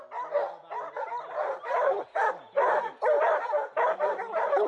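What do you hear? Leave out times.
A pack of bear hounds barking and baying continuously, many voices overlapping, as they bay on a bear.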